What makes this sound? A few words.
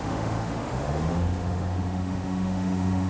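engine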